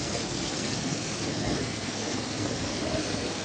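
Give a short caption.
Heavy rain falling steadily on a street, an even rushing hiss of water. A low thunder rumble dies away in the first moment.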